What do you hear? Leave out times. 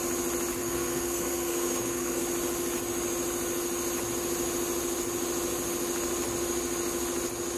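Richpeace computerized pattern sewing machine stitching a quilted design into a leather upholstery panel at full speed.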